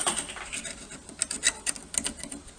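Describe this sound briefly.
Cutter blade scraping the paint coating off the data traces along an LCD panel's source circuit board to bare the copper.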